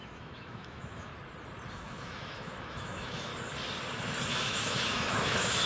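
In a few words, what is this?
passenger train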